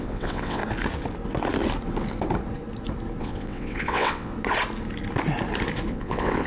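Plastic shrink wrap crinkling and tearing in irregular bursts as it is cut and peeled off sealed trading-card boxes.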